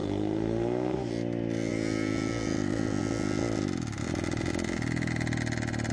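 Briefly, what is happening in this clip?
Small dirt bike engine running under way, its revs climbing and dropping again and again as it accelerates and changes gear, with wind noise over it.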